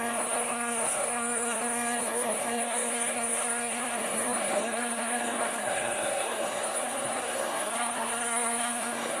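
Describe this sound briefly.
Automatic straight-seam welding machine laying a continuous arc weld: a steady, unbroken buzzing hiss over a constant low hum.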